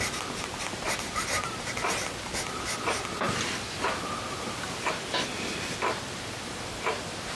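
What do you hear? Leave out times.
Tombow Mono 100 B-grade graphite pencil writing on a Rhodia graph-paper pad, faint and quiet. Short separate scratches and taps of printed letters give way, in the later part, to longer continuous strokes of cursive.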